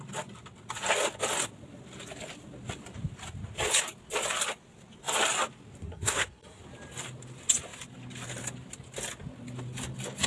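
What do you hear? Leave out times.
Irregular gritty scraping and scrubbing strokes: a pointed hand tool scraping wet grout along the joints of a broken-tile mosaic, and a sponge rubbed over the grouted tiles.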